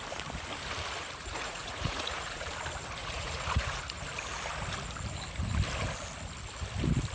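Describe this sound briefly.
Small waves lapping and gurgling at a pebbly lake shore, a steady wash of water, broken by several sharp low thumps of wind or handling on the microphone.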